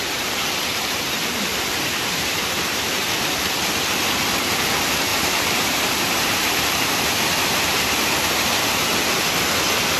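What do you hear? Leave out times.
Waterfall.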